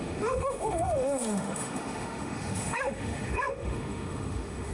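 A dog whining in a wavering, up-and-down pitch, then two short, high yips about half a second apart.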